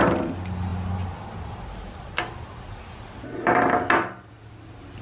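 Small metal transmission valve-body parts clinking and clattering as they are handled and set down on a bench: a few sharp clinks with brief ringing, two near the start, one in the middle and a cluster about three and a half seconds in.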